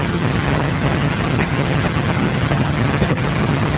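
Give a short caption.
Steady hiss and low hum of an old 1930 optical film soundtrack, with a few faint crackles.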